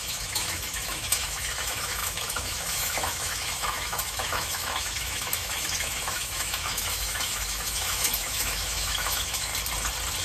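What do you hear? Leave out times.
Chicken karaage deep-frying in a small pot of hot oil: a steady sizzle with fine crackles throughout.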